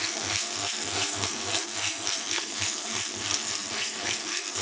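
High-voltage arc of a Jacob's ladder on a car ignition coil, driven by a low-voltage induction-heater inverter board at about 4 amps and 40 volts. The arc buzzes and hisses, pulsing about four to five times a second, and cuts off suddenly at the very end.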